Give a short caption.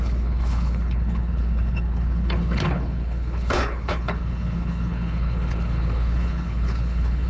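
Farm tractor engine running steadily.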